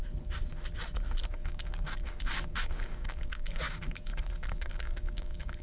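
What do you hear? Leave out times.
A person chewing and biting food close to the microphone: a dense, irregular run of small crunchy, wet clicks.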